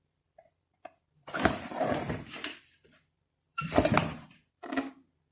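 Cardboard packaging box of a toy doll cradle being handled, rustling and scraping. A couple of small clicks come first, then three bursts: the first and longest about one and a half seconds in, two shorter ones a little after three and a half and four and a half seconds in.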